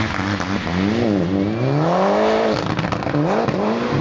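Rally car engine revving hard while the car slides through a corner. The pitch dips and rises, climbs for about a second and drops off sharply, then picks up again, with a few sharp cracks.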